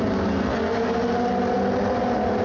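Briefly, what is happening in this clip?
A field of SUPER GT race cars' engines running together, first as a deep, bass-heavy drone.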